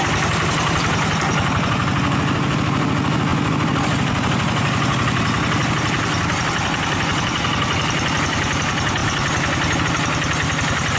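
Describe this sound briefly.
Single-cylinder diesel engine of a two-wheel hand tractor running steadily as the machine is worked through deep, sticky paddy mud where it keeps getting bogged down.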